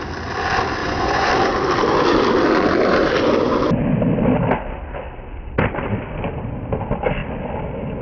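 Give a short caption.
Skateboard wheels rolling over asphalt in a steady rumble, broken by repeated sharp clacks of the board's tail and wheels striking the ground as tricks are popped and landed.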